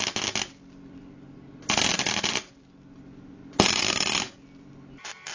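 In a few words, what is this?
welder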